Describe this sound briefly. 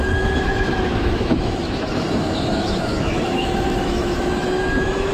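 Go-kart engine running at speed, its steady drone wavering slightly up and down with the throttle.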